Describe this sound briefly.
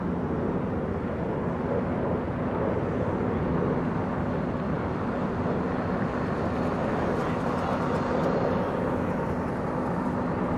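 Distant jet noise from a Yak-130 jet trainer's twin turbofan engines as it flies its display, a steady engine sound with a steady low hum beneath it.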